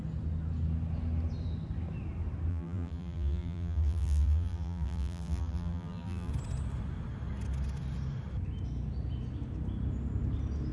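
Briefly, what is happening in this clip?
Outdoor ambience with small birds chirping.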